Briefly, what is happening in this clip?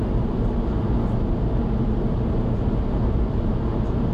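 Car driving at steady expressway speed through a road tunnel, heard from inside the cabin: a constant low rumble of tyres and engine that does not change.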